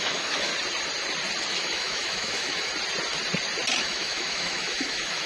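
Split bamboo strips knock against a bamboo platform, with one sharp clack about four seconds in and a few faint knocks around it, over a steady high hum of forest insects.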